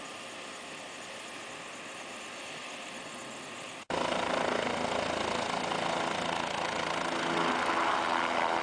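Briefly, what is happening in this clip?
Medical helicopter running loud and close, its turbine and rotor making a steady noise with an engine drone under it, as it lifts off from the snow.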